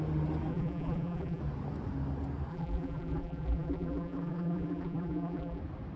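Street traffic: a vehicle engine running nearby with a steady low hum that drifts slightly in pitch, over road noise.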